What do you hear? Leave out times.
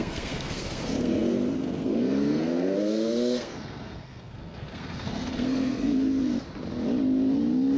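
Enduro dirt bike engine ridden hard, its note climbing in pitch again and again as it is revved through the gears, with brief drops each time the throttle is shut off.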